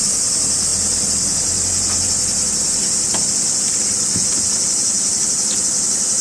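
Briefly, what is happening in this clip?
Steady high-pitched insect chorus.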